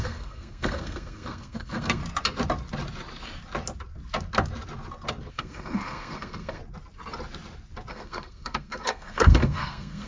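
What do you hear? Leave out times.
Irregular small clicks, scrapes and rattles of metal and plastic dashboard parts in a 1970s Datsun 521 pickup being worked loose by hand.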